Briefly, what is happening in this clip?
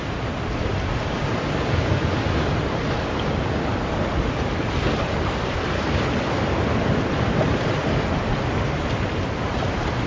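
Sea surf breaking and washing among boulders on a rocky shore.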